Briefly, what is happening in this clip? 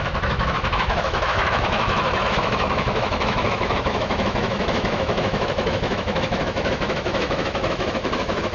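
Steam locomotive working hard with its train up a steep gradient. The sound builds as it draws nearer, stays loud.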